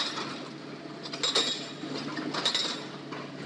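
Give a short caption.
Excavators working broken rock: a diesel engine runs steadily under loud, irregular clattering impacts of rock and steel.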